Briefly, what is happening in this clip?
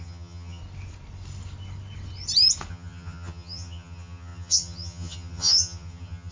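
Small birds chirping.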